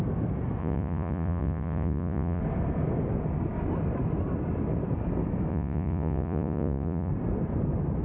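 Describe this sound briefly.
Wind buffeting the camera microphone on a moving motor scooter, mixed with the scooter's running and road noise: a steady low rumble with no change.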